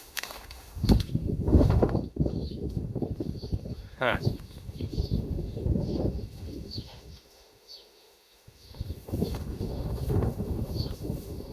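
Wind buffeting the microphone in loud, irregular gusts, with a short lull about seven and a half seconds in.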